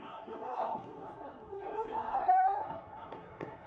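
Voices shouting across a football pitch, with two loud calls about a second and two and a half seconds in over faint background noise, and one sharp knock near the end.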